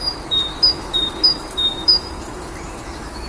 Court-St.-Étienne, Belgique - La cohue
Early on the morning, it's raining a little bit, the day is awakening slowly and birds are singing.